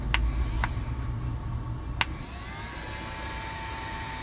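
Small battery-powered fan motor of a toy bubble gun humming faintly while it blows large soap bubbles, with three sharp clicks in the first two seconds. A thin steady whine joins the hum a little over two seconds in.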